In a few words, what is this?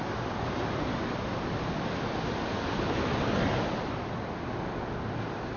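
ocean surf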